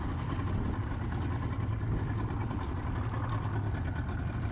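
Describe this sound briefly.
A fishing boat's engine running steadily at slow trolling speed, a continuous low hum.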